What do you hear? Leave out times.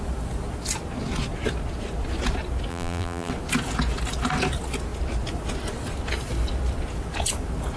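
Close-up chewing and crunching of a Nutella croffle topped with sliced almonds, with irregular crisp cracks from the bites.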